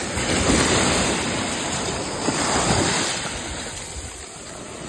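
Surf washing in over the shallows of a sandy beach: a rushing wash that comes up suddenly, swells through the first few seconds and eases off near the end.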